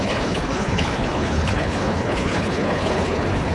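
Empty grain hopper cars of a freight train rolling past: a steady rolling noise of steel wheels on rail, with faint, irregular ticks.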